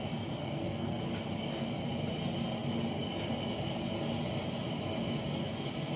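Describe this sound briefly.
Workshop heater running: a steady, even drone with a thin, steady high tone over it.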